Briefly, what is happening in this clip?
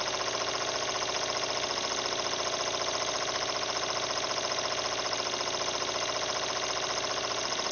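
Bowman-Bryant "BM" valveless model marine steam engine from about 1948, running steadily on steam from a spirit-fired boiler, with an even mechanical beat.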